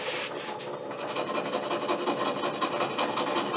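Homemade scroll saw, driven by a 1440 RPM washing-machine motor, running and then cutting into a half-inch craftwood board. The blade's fast up-and-down stroke makes a steady, rapid rasping that sets in about half a second in and grows a little louder.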